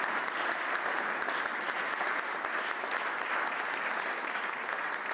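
Many people applauding steadily: a dense patter of hands clapping.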